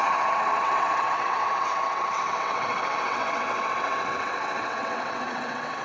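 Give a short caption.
A pair of HO scale model diesel locomotives running along the track, with a steady high mechanical whine from their motors and gearing over the rolling noise of the wheels, slowly fading as they move away.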